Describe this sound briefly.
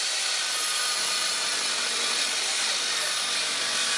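Track saw on a guide rail cutting along the side of a wooden window sash, trimming it for weatherstripping: a steady motor whine over the cutting noise, starting suddenly.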